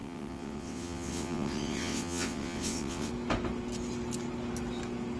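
Pot of water at a rolling boil as spaghetti is pushed down and stirred with metal tongs, the tongs clinking against the stainless steel pot several times, loudest about three seconds in. A steady low hum runs underneath.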